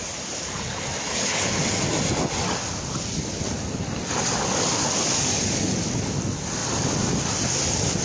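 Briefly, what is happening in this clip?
Small Black Sea waves breaking and washing up over a shell-grit beach, the surf swelling and easing as each wave comes in. Wind buffets the microphone throughout.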